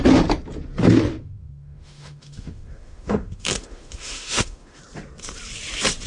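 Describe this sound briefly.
Tools and gear being handled and stowed in the back of a service truck: a run of knocks and thuds.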